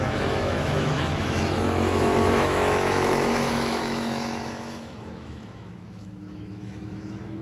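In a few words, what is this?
race car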